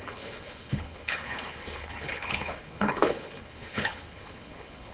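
Black leather-look backpack being handled on a wooden table: its stiff flap and body rustling and rubbing, with four short knocks and clicks about one, three and four seconds in.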